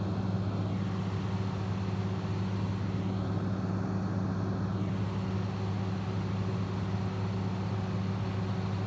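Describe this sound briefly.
Fire engine's engine and pump running steadily under load while the deck gun flows, a constant low hum with a steady rushing hiss of water spray over it.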